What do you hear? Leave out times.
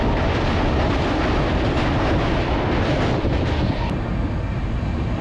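Express train running on the rails, heard from an open coach doorway: loud steady rumble and rushing noise with wheel clatter.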